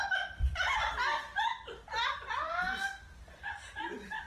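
Women laughing hard, in high-pitched bursts that fade over the last second or so, with a low thump about half a second in.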